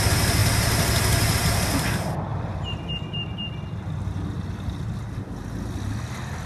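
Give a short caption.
AMC 232 inline-six engine of an International Harvester Scout II idling steadily and smoothly up close, its ignition timing just set.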